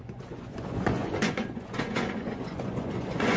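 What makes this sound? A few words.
charcoal briquettes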